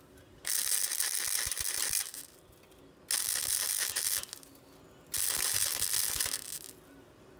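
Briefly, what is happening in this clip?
MIG welder laying a bead along a car's steel pinch weld in short runs.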